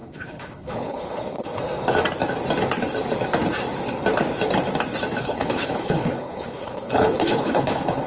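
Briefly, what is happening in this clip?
Stir-frying in a wok: food sizzling while a ladle scrapes and stirs against the pan.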